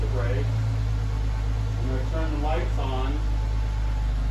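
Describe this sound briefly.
2010 Chrysler 300's engine idling, a steady low hum.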